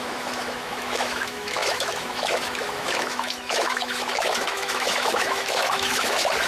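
Water splashing in repeated swimming strokes, about one or two a second, starting about a second in and growing louder, over a soft steady low hum of held tones.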